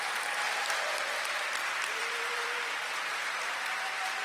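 Audience applauding: steady clapping from a large room of people.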